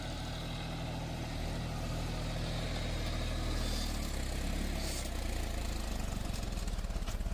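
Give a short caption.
Engine running steadily at idle, low in pitch.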